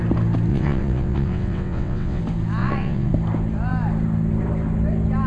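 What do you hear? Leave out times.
Indistinct voices talking at a distance, with a horse's hoofbeats on arena sand and a steady low hum underneath.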